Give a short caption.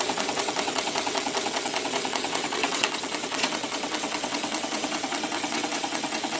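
Märklin 4159 twin-cylinder model steam engine running steadily on live steam, belted to a small dynamo: a fast, even beat of exhaust puffs and moving parts.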